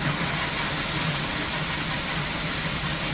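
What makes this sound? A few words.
grain pouring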